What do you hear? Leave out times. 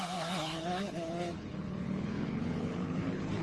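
Dirt bike engines revving on a motocross track, the pitch rising and falling again and again as the riders throttle up and back off.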